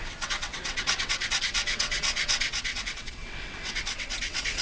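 Coloured chalk scratching over black paper in faint, rapid back-and-forth strokes as an area is coloured in, with a short pause about three and a half seconds in.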